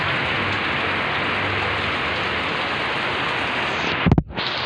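Heavy rain pouring steadily onto a flooded concrete road. Near the end come a few sharp knocks, and the rain sound cuts off abruptly.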